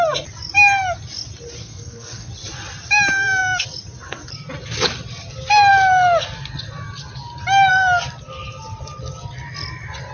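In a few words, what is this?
cat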